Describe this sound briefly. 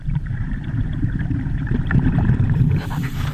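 Muffled underwater rumble and gurgling picked up through the housing of a submerged camera, swelling and fading.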